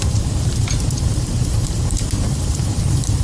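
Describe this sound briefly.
Log fire burning in a fireplace: a steady low rumble with frequent sharp crackles and spitting pops scattered throughout.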